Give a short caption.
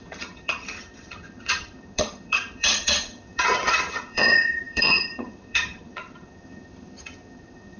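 Kitchen clatter from a plastic vegetable dicer being knocked against the slow cooker to empty out diced sweet peppers, with sharp knocks and clinks of utensils and dishes.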